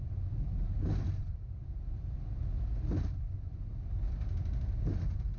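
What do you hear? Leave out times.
Airbus A380 rolling out on the runway after landing, heard inside the cockpit as a loud, steady low rumble.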